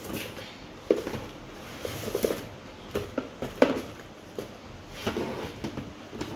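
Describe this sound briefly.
Cardboard toy box being handled: flaps lifted and shifted, with scattered scrapes and knocks.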